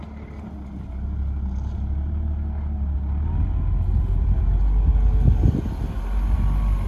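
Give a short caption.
Volvo wheel loader's diesel engine running under load as the machine drives and lifts, its note rising and falling.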